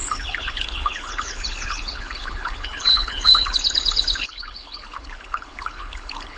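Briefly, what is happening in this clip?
Recorded birdsong: many birds chirping and trilling over a steady background hiss. It is a loop.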